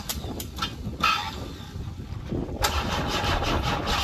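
A few short clicks and a brief hiss, then about three seconds in the Ford Cortina's 2.3 V6 starts cranking over on its starter motor with an even, rhythmic churn. The owner suspects the starter motor is too weak to spin the engine fast enough.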